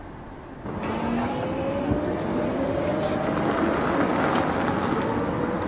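Mercedes GLE 500e plug-in hybrid SUV driving on the road, its whine rising slowly in pitch over tyre and road noise as it accelerates. This starts suddenly about half a second in, after a faint hiss, and a few faint ticks come through it.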